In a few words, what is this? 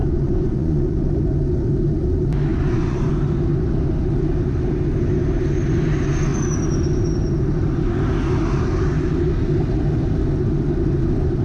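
bicycle ride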